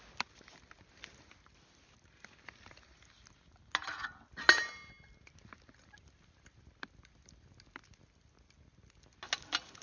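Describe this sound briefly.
Small campfire of sticks crackling with scattered light ticks and snaps, along with soft clinks and rustles as a metal cooking pot and its lid are handled.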